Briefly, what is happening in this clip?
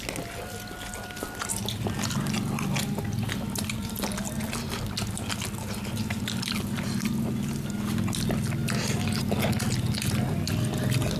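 Several people eating close to the microphone: chewing and lip-smacking, heard as many small scattered clicks.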